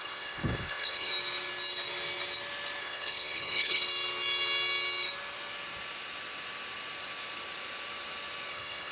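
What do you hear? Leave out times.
Dremel 4000 rotary tool running at high speed with a steady high whine, grinding a tool's edge to sharpen it; the pitch shifts a few times as the load changes.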